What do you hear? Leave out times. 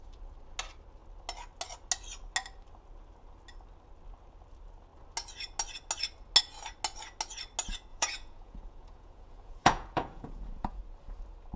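Metal spoon clicking and scraping against a ceramic bowl while beating eggs with chopped green onion.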